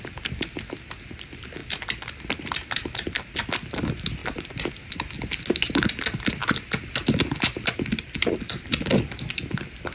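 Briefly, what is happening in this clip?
A kitten suckling milk from a nursing bottle's rubber nipple: quick, irregular wet clicks and smacks of its tongue and mouth, with a few soft low thumps.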